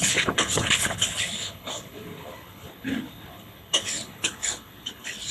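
Oil pastel sticks clattering against one another and the plastic tray as the box is rummaged through, a quick run of clicks and knocks that is loudest about half a second in, followed by a few scattered light taps.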